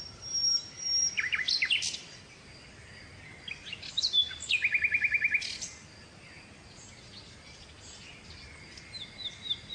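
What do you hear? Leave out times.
Songbirds singing.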